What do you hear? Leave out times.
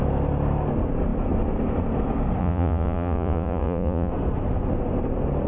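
TVS Apache RR 310's single-cylinder engine running at a steady cruise, mixed with wind noise on the helmet microphone.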